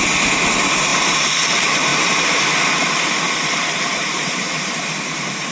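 Ocean surf breaking against large rocks and foaming through the gaps between them, a wash of noise that swells about one and a half seconds in and then slowly eases.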